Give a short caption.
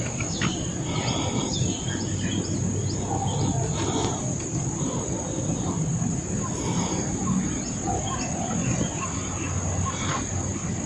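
Steady high-pitched drone of insects, with faint scattered clicks and taps.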